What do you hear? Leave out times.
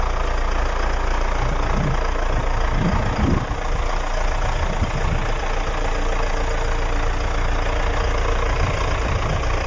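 John Deere 6200's 3.9-litre four-cylinder diesel engine idling steadily.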